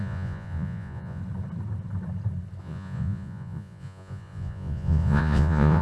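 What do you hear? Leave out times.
A kayak being paddled out through breaking surf: water rushing and splashing against the hull, under a heavy low rumble of wind on the microphone.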